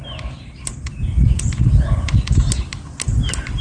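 A small handheld portable radio being handled close to the microphone: an uneven low rumble of handling noise, loudest in the middle, with several sharp clicks. A few faint bird chirps come through.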